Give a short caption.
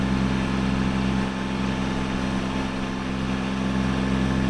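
Kubota B2650 compact tractor's three-cylinder diesel engine running steadily while the backhoe is worked.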